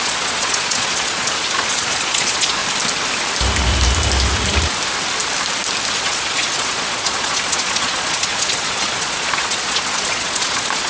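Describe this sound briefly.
Steady rain-like pattering hiss with fine crackles throughout.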